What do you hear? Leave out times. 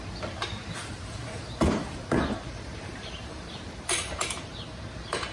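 Scattered metallic clicks and knocks of a wrench working the chain adjuster bolts on a dirt bike's rear swingarm.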